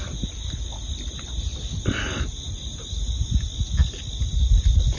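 Steady high drone of insects, with soft rustling and a few small clicks of hands and pliers working a hook out of a crappie's mouth; the sharpest click comes about four seconds in.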